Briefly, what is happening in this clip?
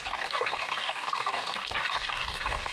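Shallow stream trickling steadily over rocks, with occasional splashes from hands working in the water.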